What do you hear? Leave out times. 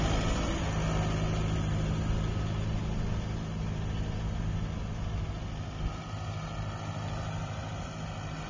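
Kubota 4WD tractor's diesel engine running steadily as it pulls a cultivator through the soil.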